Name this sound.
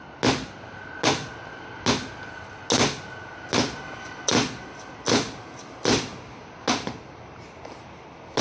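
foot tapping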